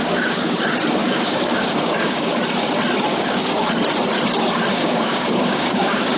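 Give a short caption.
Compressed-biscuit production line running: conveyor belts and their small gear motors make a steady mechanical hum.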